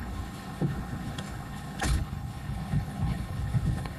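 A single heavy thud about halfway through, the rear liftgate of a 2020 Subaru Crosstrek being shut, with some quieter knocks and handling noise around it.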